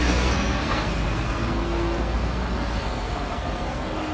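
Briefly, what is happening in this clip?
Scania OmniLink city bus passing close by.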